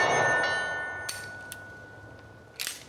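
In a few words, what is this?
gunshots on steel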